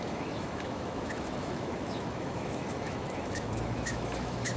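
Steady rush of a fast-flowing, flooded river, with a few sharp clicks near the end as the fishing rod and tackle are handled.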